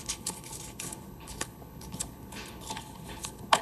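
Paper and cardboard handling: folded paper draw slips and a cardboard box being handled, with light rustles and scattered small taps and clicks, the sharpest a little before the end.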